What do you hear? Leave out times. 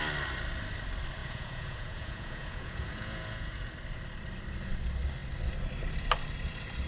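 Small 5-horsepower outboard motor running steadily, heard from on board the boat.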